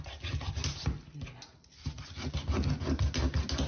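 A dog panting in quick, uneven breaths during the second half, with a couple of sharp knocks about a second in.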